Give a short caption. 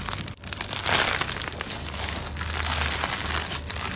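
Hands pressing and kneading slime covered in gold leaf, the foil crinkling and tearing in uneven bursts with a few sharper crackles.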